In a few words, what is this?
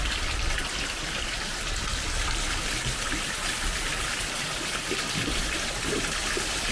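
running water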